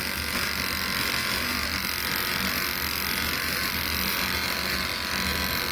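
Electric dog grooming clipper running steadily as its blade trims the short hair on a poodle's muzzle.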